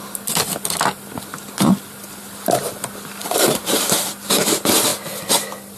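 Scattered light clicks, taps and crinkles of a plastic squeeze tube of gesso being handled, squeezed and set down on the craft table.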